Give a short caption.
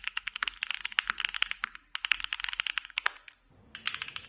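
Fast typing on a Pixelspace Shadow80 custom mechanical keyboard: a dense, continuous run of keystroke clacks with a few brief pauses.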